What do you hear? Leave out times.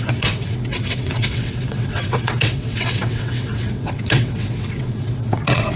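Scissors snipping through yarn warp threads strung on a cardboard loom.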